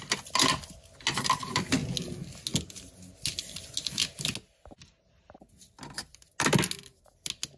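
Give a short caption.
Stationery being handled and packed on a desk: pens and markers clicking and scraping as they go into a fabric pencil case, with short irregular knocks of items set down.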